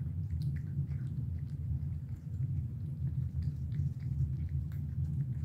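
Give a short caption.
Cats chewing and lapping sloppy cat food from a plate: scattered small wet clicks and smacks over a steady low hum.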